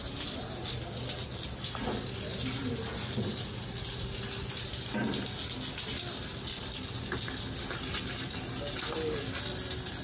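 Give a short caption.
Water running and splashing steadily.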